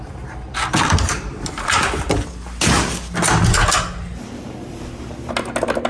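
Hotel room door with a key-card lock and lever handle: several separate clicks, clunks and knocks of the latch, handle and door, spaced about a second apart. Near the end comes a quick run of small clicks.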